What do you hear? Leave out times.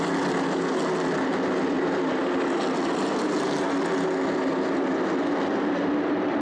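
A field of NASCAR stock cars racing around an oval at speed, their V8 engines running continuously, with several cars sweeping past so the engine pitch falls as each goes by.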